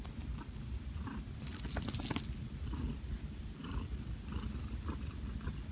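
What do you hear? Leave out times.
Calico cat purring in a steady low rumble while being stroked.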